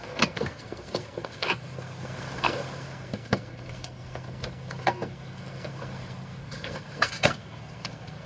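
Metal bars of a folding camping cot knocking and clicking as they are worked into the cot's fabric sleeves and frame: a string of scattered short knocks and scrapes.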